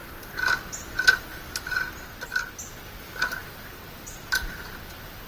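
Tongue-and-groove (channel-lock) pliers clicking on the metal fitting of a knockout tool as it is tightened a little at a time. A series of faint, short metallic clicks, each with a brief ring, half a second to a second apart and thinning out after the middle.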